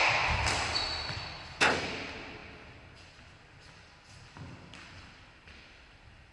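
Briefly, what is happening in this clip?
Squash rally: sharp cracks of racquet strokes and the ball striking the court walls, each ringing on in the hollow court, with short squeaks of sneakers on the wooden floor.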